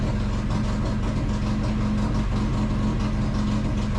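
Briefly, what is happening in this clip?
Chevrolet Caravan's carbureted four-cylinder engine, heard from inside the car, running at a steady, unchanging pitch with no revving or gear changes.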